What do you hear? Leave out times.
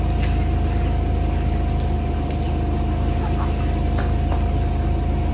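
An engine idling steadily: an even low drone with a faint steady whine above it.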